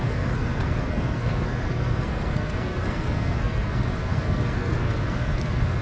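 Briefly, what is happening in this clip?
Steady low rumble of a boat motor running on the water, with a hiss of wind on the microphone.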